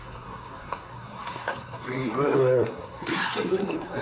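Metal chopsticks and a metal spoon clinking and scraping against a stainless-steel bowl of seafood ramen as the noodles are stirred, with a sharp click about three seconds in. A short hummed voice sound near the middle is the loudest part.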